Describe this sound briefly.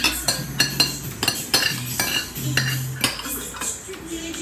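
Spoons and a fork clinking and scraping against plates while eating.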